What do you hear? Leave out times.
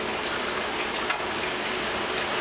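Deep-fryer oil sizzling and crackling densely as a basket of raw Bintje potato fries is pre-cooked in it at 135–140 °C.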